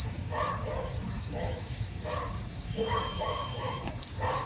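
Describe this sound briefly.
Steady, high-pitched insect chorus of crickets, with a faint pulsing layer above the main trill. Fainter, unidentified sounds come and go underneath.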